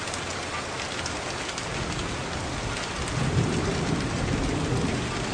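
Steady rain falling, with a low rumble of thunder building in the second half. The sound comes in after a brief gap of silence at the start.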